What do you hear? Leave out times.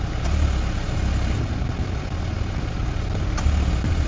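Steady low background rumble.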